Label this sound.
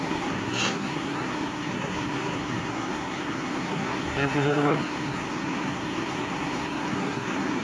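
handling noise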